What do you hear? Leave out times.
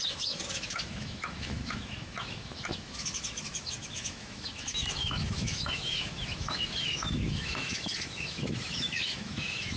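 Hand tools working wood and earth: sharp irregular knocks from a machete chopping sticks and stakes, and now and then a dull thump of a pole pounding the ground. Birds chirp throughout.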